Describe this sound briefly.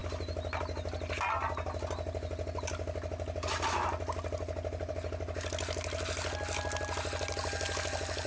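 Water running and splashing from an outdoor tap onto a concrete drain while metal bowls and plates are rinsed.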